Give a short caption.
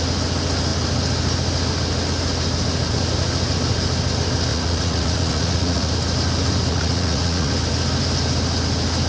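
Motorboat engine running at a steady, unchanging pitch, heard from aboard the boat.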